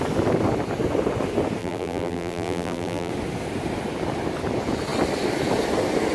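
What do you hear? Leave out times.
Sea surf breaking and washing up a sandy beach: a continuous rushing wash that swells and eases slowly as the waves come in.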